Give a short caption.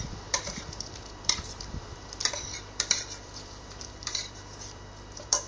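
Metal spoon knocking and scraping against a metal saucepan as cooked pasta is tipped out of it onto the ground, in a series of sharp clinks.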